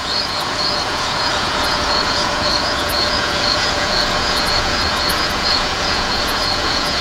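Crickets chirping in an even rhythm, about two or three high chirps a second, over a faint steady hum.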